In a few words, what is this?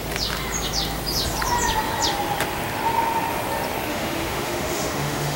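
bird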